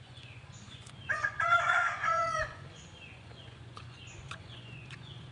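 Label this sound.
rooster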